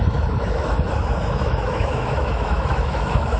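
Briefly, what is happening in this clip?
Ponsse Buffalo forwarder's diesel engine running steadily, a low rumble.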